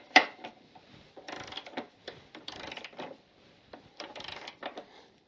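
Ratchet of a torque wrench tightening a motorcycle's rear axle nut. A few sharp clicks as the socket goes onto the nut are followed by spells of rapid ratchet clicking as the handle is worked.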